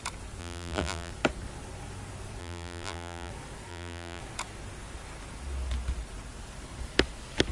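Scattered clicks of a computer mouse and keyboard, about eight sharp separate clicks spread unevenly, over a faint steady room hiss.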